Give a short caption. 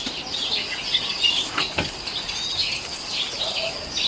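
Small birds chirping in short, repeated calls over a steady high insect drone.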